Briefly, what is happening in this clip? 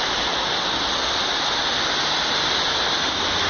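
Heavy rain and car tyres hissing through standing water on a flooded road, a steady rushing noise.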